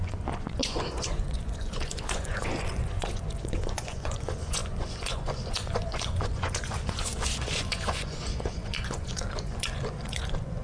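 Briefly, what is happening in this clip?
Close-miked eating of chicken leg curry with rice: biting meat off a drumstick and chewing, with many small wet mouth clicks and crunches.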